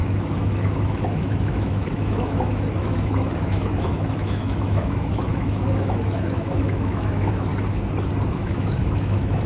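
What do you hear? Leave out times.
Rainwater running and trickling steadily off the roof after a heavy cloudburst, with a steady low hum underneath.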